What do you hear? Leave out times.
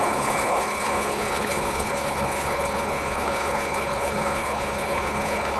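A 125 mm Seco 335.25 disc milling cutter machining a half side-and-face slot in C45 steel: a steady whir of many tones with a low throb that comes and goes.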